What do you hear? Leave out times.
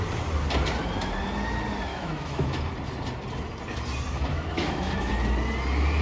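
Peterbilt 320 garbage truck with an Amrep HX-450 automated side-loader arm at work: the engine revs up and down, rising and falling in pitch, as the hydraulic arm lifts and dumps a cart.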